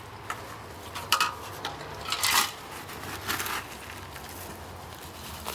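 Dirt scooped out of a plastic bucket with a trapper's sifter: a handful of short gritty scrapes and rustles about a second apart, with dirt starting to sift down near the end.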